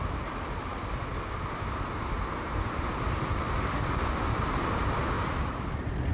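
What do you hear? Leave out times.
Wind buffeting the microphone over a steady outdoor rushing noise.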